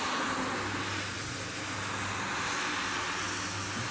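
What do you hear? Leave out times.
Electric single-disc rotary floor scrubber running with a steady motor hum while its brush swishes through soapy foam on a rug.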